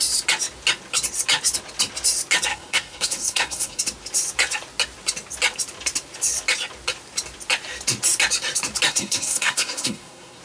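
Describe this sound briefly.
A funk drum groove imitated with the mouth, beatbox-style: a quick rhythm of sharp clicks and hissing hi-hat-like ticks, played fast enough to turn into a drum and bass beat.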